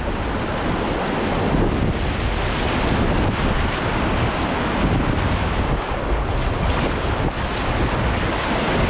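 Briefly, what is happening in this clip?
Rushing whitewater of a class II+ rapid's wave train, heard close up from the kayak as waves splash over the bow, with wind buffeting the microphone.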